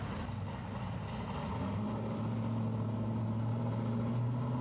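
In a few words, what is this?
car engine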